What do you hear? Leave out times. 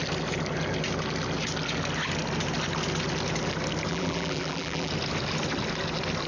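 Charter boat's engine running with a steady low hum.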